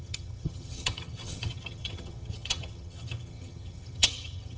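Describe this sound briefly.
Scattered, irregular clicks and taps of bolts and hardware being handled and fitted at a golf cart's rear leaf spring shackle mount, over a steady low hum.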